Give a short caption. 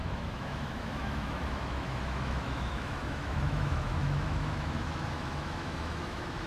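Street traffic: car engines idling and creeping through a jammed junction, a steady low rumble.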